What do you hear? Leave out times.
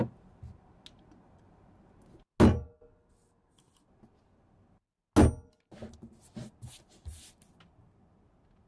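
Metal hollow leather punch hammered through a suede cutout.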